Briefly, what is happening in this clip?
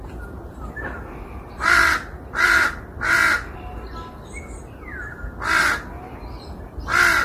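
A crow cawing.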